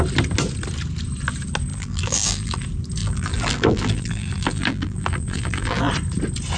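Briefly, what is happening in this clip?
People eating with their hands outdoors: scattered light clicks and taps of plastic food containers and a spoon being handled, over a steady low rumble.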